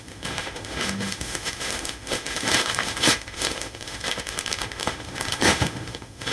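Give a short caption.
Packaging crinkling and rustling as a package is unwrapped by hand, with some tearing.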